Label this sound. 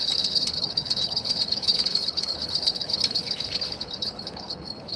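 cricket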